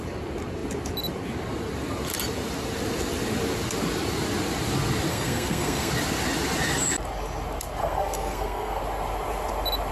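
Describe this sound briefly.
Class 150 Sprinter diesel multiple unit drawing into the platform, a low rumble growing louder as it nears, with a couple of sharp clicks.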